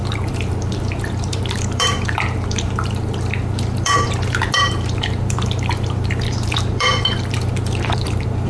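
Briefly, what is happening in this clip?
Chicken pieces being mixed with spices in a bowl.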